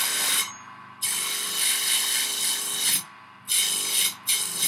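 A bench grinder fitted with a polishing wheel and abrasive paste runs with a steady motor hum while a kitchen knife blade is pressed against the wheel. The blade makes four passes of grinding noise; the longest, about two seconds, comes a little after the first second. The polishing takes fine scratches out of the blade.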